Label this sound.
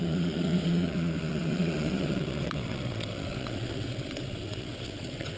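car engine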